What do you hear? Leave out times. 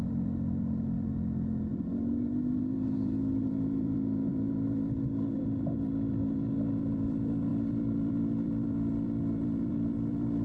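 Yamaha NMAX 155 scooter's single-cylinder engine running through a DS4 Daeng Sai4 ST1 aftermarket muffler while riding.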